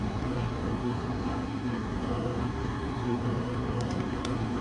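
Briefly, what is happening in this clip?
Steady electrical mains hum: a low drone with several evenly spaced higher tones above it, unchanging throughout. A few faint sharp ticks stand out now and then.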